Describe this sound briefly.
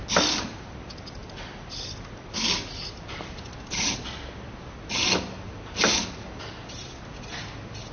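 SNT Y60 micro 4WD RC car's tiny electric drive motor and gears whirring in short spurts as it is driven over small bumps.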